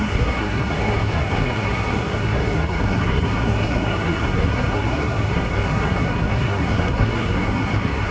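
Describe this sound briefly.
Steady engine drone and rushing wind noise from a vehicle cruising along an open road, with a faint whine that drifts slowly in pitch.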